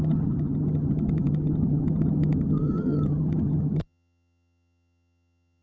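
Loud wind, road and engine noise inside a 2017 Honda Civic's cabin at around 130 mph as the car slows, with a short rising-and-falling squeal about three seconds in. The sound cuts off abruptly about four seconds in.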